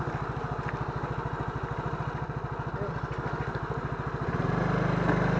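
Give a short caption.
Small motor scooter engine running steadily while being ridden, with rushing air and road noise.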